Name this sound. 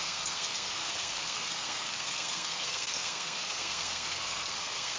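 rain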